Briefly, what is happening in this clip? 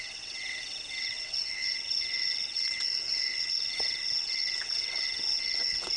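Night chorus of crickets and other insects: several steady, evenly pulsing calls at different pitches.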